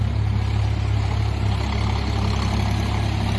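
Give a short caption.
Sonalika DI-47 tractor's diesel engine running steadily as it drives a Shaktiman rotavator through wet, flooded field soil.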